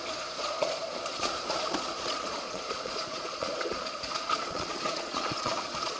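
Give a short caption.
Water splashing and churning as a dog paddles close by in a swimming pool, with a steady hum underneath.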